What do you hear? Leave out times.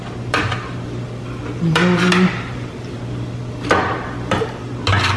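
Metal kitchen tongs clacking and scraping against a metal sheet pan as pieces of poultry are turned over: about seven or eight sharp clacks at irregular intervals.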